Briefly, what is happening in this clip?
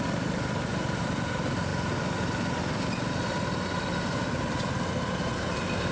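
Steady engine drone of a Kubota DC93 combine harvester's diesel engine as the machine travels along the road on its tracks, heard from close behind.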